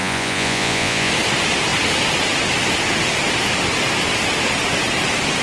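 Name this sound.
flowing water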